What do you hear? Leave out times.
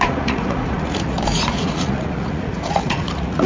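Martinelli's apple-shaped plastic juice bottle being bitten, its walls crunching and crackling like a bite into a real apple. There is a series of short crunches.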